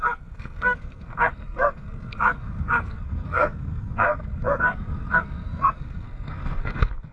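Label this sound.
dog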